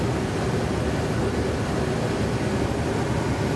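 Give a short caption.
Steady aircraft engine and airflow noise heard from inside a refueling tanker.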